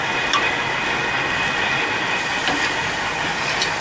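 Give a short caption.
Marinated zucchini slices sizzling on a hot grill, a steady hiss.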